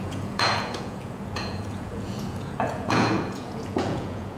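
Dishes and a pot being set down and moved on a glass-topped dining table: about five sharp clinks and knocks of crockery, some with a short ring, the loudest about three seconds in. A low steady hum runs underneath.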